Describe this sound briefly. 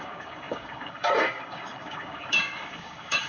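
A steel lid and a metal ladle clanking against a kadai of simmering potato curry.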